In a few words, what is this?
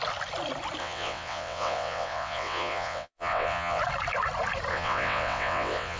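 running water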